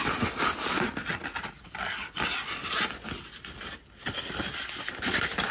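Paper rustling and scraping as a folded card packet is opened and coiled shoelaces are slid out of it, uneven and faint, with a short lull about three and a half seconds in and louder handling near the end.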